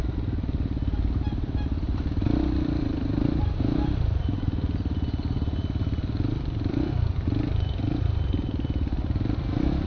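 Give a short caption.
A Yamaha WR155R's single-cylinder engine idling steadily in stalled traffic, without revving.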